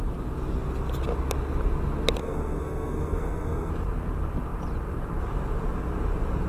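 Car driving steadily, heard from inside the cabin: an even low rumble of engine and tyre road noise, with a few short sharp clicks about one and a half to two and a half seconds in.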